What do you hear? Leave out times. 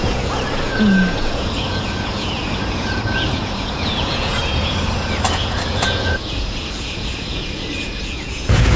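Woodland birds singing, short high chirps and whistled notes over a soft background hiss, with a few light knocks.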